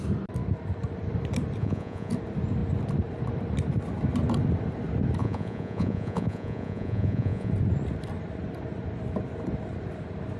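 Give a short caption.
Metal-on-metal tapping as a punch sets a rivet pin in a hacksaw frame's hinged end over a steel block.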